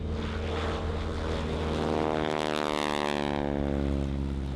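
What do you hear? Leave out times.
North American Harvard (T-6 Texan) trainers' radial engines at full power on takeoff, four aircraft passing one after another. The engine note drops in pitch as each one goes by.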